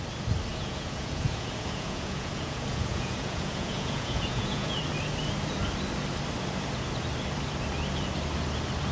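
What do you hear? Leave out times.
Outdoor ambience of steady hiss with the low rumble of a distant electric push-pull train slowly growing louder as it approaches.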